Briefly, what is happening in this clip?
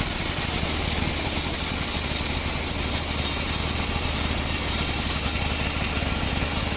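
Sawmill saw running steadily and cutting a slab of teak, a constant machine drone under the hiss of the blade in the wood.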